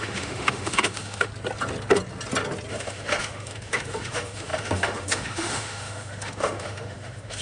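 Crawfish being sorted by gloved hands on a stainless steel sorting table: irregular clicks and knocks of shells and bait against the metal grate and tray. A low steady hum from the boat's idling outboard motor runs underneath.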